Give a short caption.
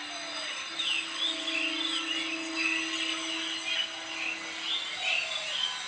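Small birds chirping again and again in the background.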